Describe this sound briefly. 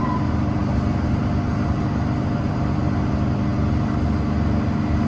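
ThyssenKrupp glass elevator car travelling down its shaft, giving a steady low hum and rumble.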